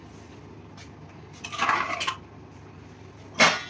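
Steel kitchen pots and utensils clattering on a counter: a short rattle about halfway through, then a sharp metal clank that rings briefly near the end.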